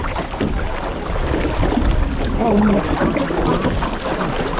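Rowed tour boat moving along the river: soft water and oar noise under a low wind rumble on the microphone, with a short voice about two and a half seconds in.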